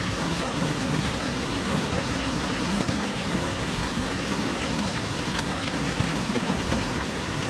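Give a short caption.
Waterfall pouring down a rock face: a steady, even rush of falling water that does not change.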